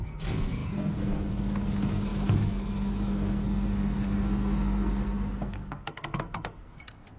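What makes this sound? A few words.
motor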